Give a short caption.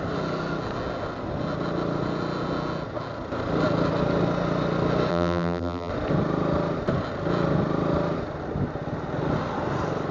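KTM motorcycle engine running under way.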